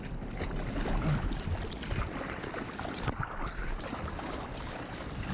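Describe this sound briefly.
Broken wave's whitewater rushing and churning around a waterproof action camera at water level, with water splashing over it.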